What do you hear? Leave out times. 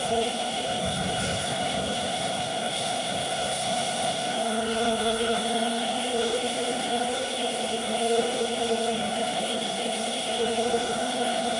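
FPV quadcopter's electric motors and propellers whining steadily, heard from the drone's own onboard camera, the several tones of the whine wavering up and down together as the throttle changes.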